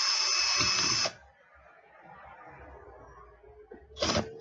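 Electric screwdriver whining at speed as it drives a screw into a power drill's plastic housing, then stopping abruptly after about a second and a half. Quieter handling noise follows, with two short loud sounds near the end.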